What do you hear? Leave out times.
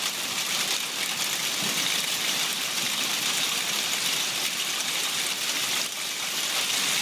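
Hail and heavy rain pelting the ground and pavement in a dense, steady hiss.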